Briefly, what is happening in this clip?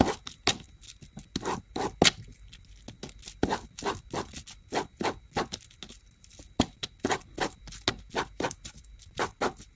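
A kitchen knife slicing raw chicken on a plastic cutting mat.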